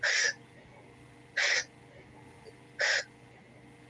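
A woman gives three sharp, voiceless breaths into the microphone, evenly spaced about a second and a half apart. They are part of a chanted Maya spirit-calling ritual.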